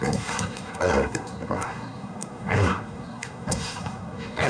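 Dogs making short vocal sounds, four brief ones spread across a few seconds, the last and loudest near the end.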